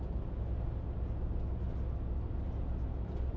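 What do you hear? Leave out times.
Scania R450 lorry on the move, its 13-litre inline-six diesel running at a steady pace with road noise, a constant low rumble.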